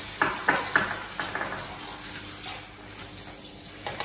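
Plastic markers and pens clicking and rattling together as a hand rummages through a pencil case, with a quick run of clicks in the first second and a half, then softer rustling.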